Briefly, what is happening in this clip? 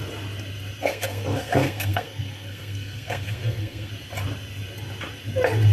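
Kitchen knife slicing through raw chicken breast on a wooden cutting board, with scattered light taps and scrapes of the blade on the board over a low steady hum.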